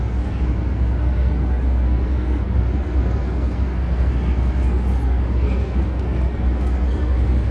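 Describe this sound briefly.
Outdoor city-harbour ambience.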